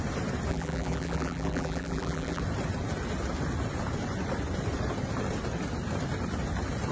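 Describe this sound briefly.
Heavy hail and rain falling hard, a dense, steady, unbroken noise.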